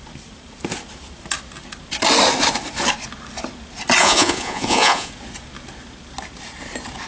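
Plastic spoon scraping and scooping baking soda out of a cardboard box, in two rasping strokes, with a few light clicks of the spoon and box.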